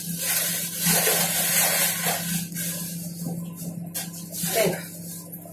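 Plastic grocery bags and packaging rustling and crinkling as items are pulled out and handled, in uneven bursts that are loudest in the first few seconds.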